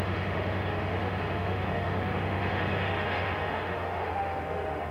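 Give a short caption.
CSX diesel-electric locomotives running at the head of a coal train, a steady engine drone throughout.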